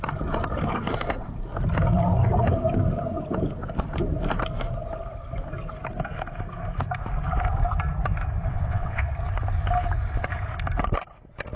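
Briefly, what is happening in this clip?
Muffled underwater sound picked up by a dive camera in its waterproof housing: a low rumble with bubbling and gurgling from the divers' exhaled air, and scattered clicks.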